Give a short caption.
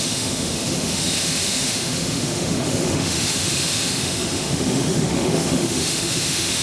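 Hot air balloon's propane burner firing with a loud, steady rushing noise.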